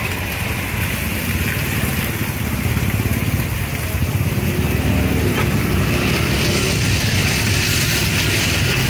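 Passing motorbikes and street traffic over the sizzle of minced meat frying in a wide wok on a gas burner, the noise swelling in the second half. A metal spatula clicks against the pan a couple of times.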